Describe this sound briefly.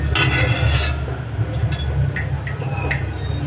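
Hot ghee ticking and popping faintly in an aluminium kadhai as a test pinch of maida fries in it.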